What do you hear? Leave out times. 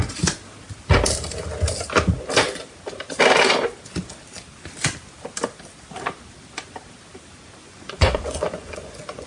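Tape-runner adhesive dispenser being run along the backs of card stock in a series of short strokes, with irregular clicks and paper shuffling as the pieces are handled.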